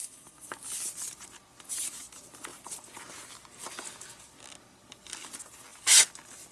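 Leather lace being pulled through the lacing holes of a leather baseball glove as its web is relaced: scattered rasping and rustling of lace on leather, with one short, louder zip of lace drawn through about five and a half seconds in.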